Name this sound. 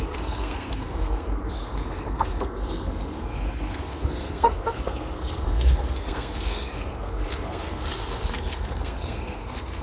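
chicken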